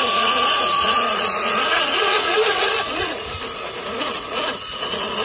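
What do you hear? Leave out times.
Small electric motors of an MN86K RC crawler whining as the truck is winched and driven through deep mud, the pitch rising and falling again and again with the throttle.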